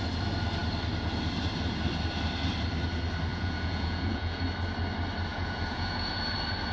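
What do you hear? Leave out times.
EMD GT-26 locomotive's two-stroke diesel engine running steadily after its repair, with a rapid, even low beat and a steady high whine on top.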